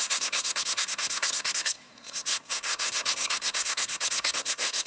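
Sandpaper rubbed by hand in rapid back-and-forth strokes, about a dozen a second, over the painted plastic front bumper of a Porsche Cayenne. It is cutting through layers of paint, primer and filler over a repaired chip. The strokes break off briefly about two seconds in and then carry on.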